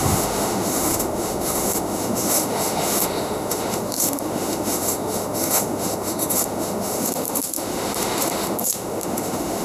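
Knife blade shaving thin curls down a split wooden stick to make a feather stick: a series of short scraping strokes, with a few louder, sharper clicks in the second half.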